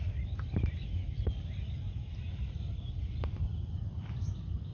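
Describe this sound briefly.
Outdoor ambience: a steady low rumble with faint bird chirps.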